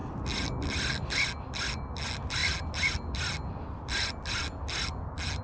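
Fishing reel being cranked in short quick bursts, a rasping whir two to three times a second with a brief pause a little past halfway, as the angler takes back line on a hooked stingray that has stopped running. A low steady rumble of wind lies underneath.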